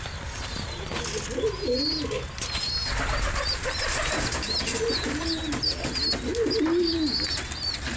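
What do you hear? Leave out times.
Caged Eurasian collared doves cooing over and over in short repeated phrases.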